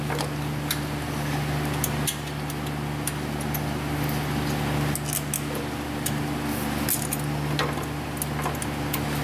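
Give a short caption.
Scattered light metallic clicks and clinks of an A/C compressor, its hose fittings and parts being handled and fitted into a truck's engine bay, over a steady low hum.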